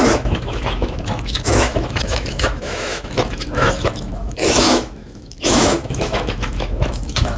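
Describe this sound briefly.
Close-miked slurping of instant ramen noodles and spicy broth: many short, sharp slurps at an uneven pace, some longer and drawn out, with wet chewing between them.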